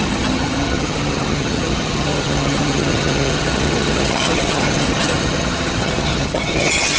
Rua da Barroca, Lissabon, Portugali - Garbage truck in Bairro Alto
Garbage truck shattering glass in Bairro Alto.